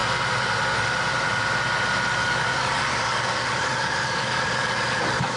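Caterpillar D6H crawler bulldozer's diesel engine running loud and steady under load while the blade is worked hydraulically, with a thin high whine through the first half. A single short knock comes about five seconds in.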